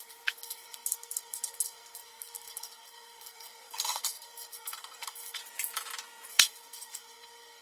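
Scattered clicks and light clattering of engine parts and hand tools being handled, with one sharp click about two-thirds of the way through. A faint steady hum sits underneath.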